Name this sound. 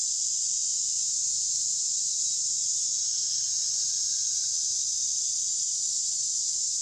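insects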